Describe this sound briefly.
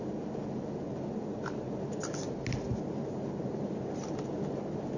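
Small handling noises, a few short clicks and light scratches, as a syringe and a metal rebuildable atomizer are handled while e-liquid is dripped into the tank, over a steady room hum.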